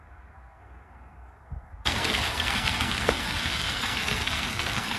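Steady rushing noise of wind on the microphone and bicycle tyres rolling over a gravel trail, cutting in abruptly a little over one and a half seconds in; before that only a faint low rumble.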